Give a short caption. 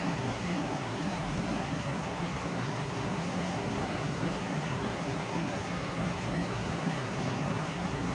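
RDC Mugunghwa diesel railcar standing at the platform with its engines idling: a loud, steady low drone with a constant hum.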